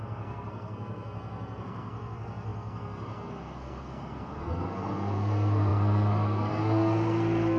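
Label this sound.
wheel loader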